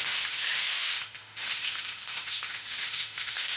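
Small plastic bags of diamond painting drills being handled and shuffled: the bags crinkle with many fine clicks, loudest for about the first second, then softer.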